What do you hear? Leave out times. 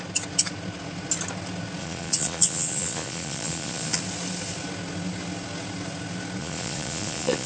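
A metal spatula scrapes and clicks against a steel wok as fish and potatoes are stir-fried in a thick spice paste, with a faint sizzle. Under it runs a steady low hum.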